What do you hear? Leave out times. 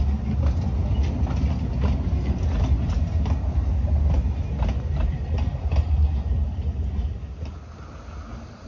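Narrow-gauge steam train's coaches rolling past close by, wheels clicking over the rail joints over a heavy rumble.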